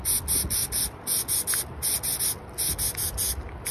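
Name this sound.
spray can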